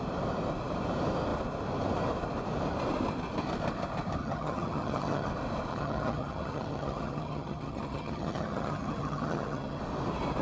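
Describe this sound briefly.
Coal hopper cars of a CSX freight train rolling past, their steel wheels on the rails making a steady rumble that keeps on without a break.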